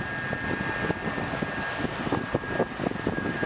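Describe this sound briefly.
Heavy track-work machinery running steadily, with a thin, high, steady whine and faint clicks and knocks.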